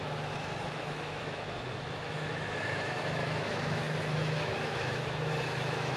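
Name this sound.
vehicle engine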